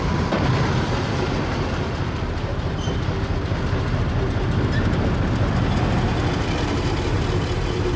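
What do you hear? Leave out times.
Police van driving along a wet street: a steady low engine rumble with tyre noise on the wet road.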